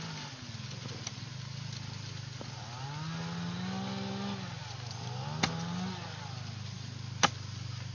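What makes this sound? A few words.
hoe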